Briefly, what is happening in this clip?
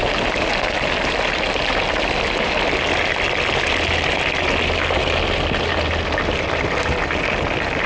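Fish steaks frying in a pan of hot oil: a steady sizzle full of small crackles.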